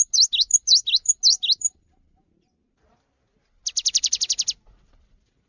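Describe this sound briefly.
Cinereous tit singing.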